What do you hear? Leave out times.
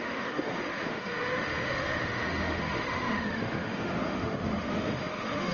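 Automated side-loader garbage truck at work: the engine revs up and down while the hydraulic whine rises and falls in repeated swells.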